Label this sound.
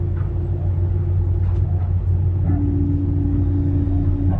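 boat engine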